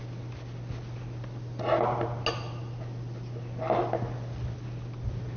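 Steel plane blade worked by hand on a fine sharpening stone to polish the edge: two short scraping strokes about two seconds apart, with a light metallic clink between them.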